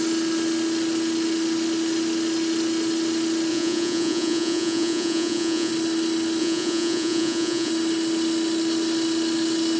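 Pump and electric motor of a diesel fuel filter cart running steadily, a constant hum with one strong unchanging tone.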